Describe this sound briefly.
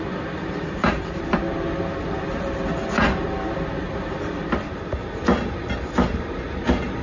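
Kitchen knife cutting a tomato on a plastic cutting board.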